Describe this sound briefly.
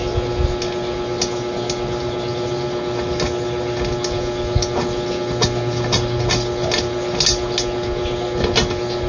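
Scattered light clicks and taps as a new non-stick wok and its parts are handled and fitted together.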